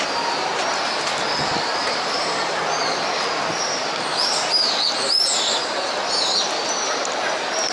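Birds chirping high overhead, in a quick cluster of calls about halfway through, over a steady open-air background noise; a single sharp click near the end.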